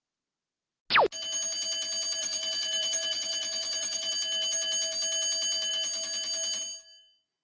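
Countdown timer's time-up alarm sound: a quick falling swoop, then a fast-repeating, bell-like ring held for about five and a half seconds before it cuts off. It signals that the timer has run out.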